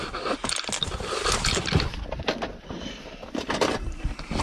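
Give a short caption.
Fishing tackle being handled and footsteps on gravel: irregular scrapes, clicks and crunches.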